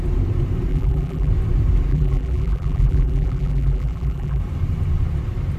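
Steady low rumble of a car driving along the road, engine and tyre noise with a faint constant hum.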